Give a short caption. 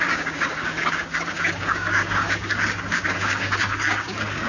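A large flock of mallards and white domestic ducks quacking all at once in a dense, unbroken chorus as they crowd around to be fed.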